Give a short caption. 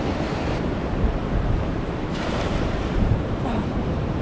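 Steady rush of wind buffeting the microphone over the wash of the sea.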